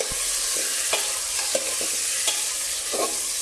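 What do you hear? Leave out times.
A steel spatula scrapes and clicks against a metal pot as sliced onions fry in oil.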